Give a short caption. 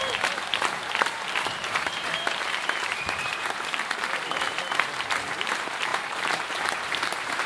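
Concert audience applauding steadily, with high-pitched cheers over the clapping.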